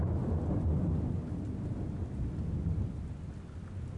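Rolling thunder over steady rain, the deep rumble loudest in the first second or so and then dying away.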